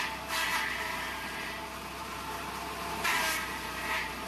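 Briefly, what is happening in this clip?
Motor-driven abacá decorticating (fibre-stripping) machine running steadily with a constant hum.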